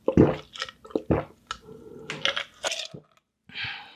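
Close-miked gulping and swallowing as a drink is taken from a glass jar, about six gulps in three seconds.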